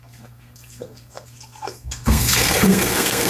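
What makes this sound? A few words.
water tap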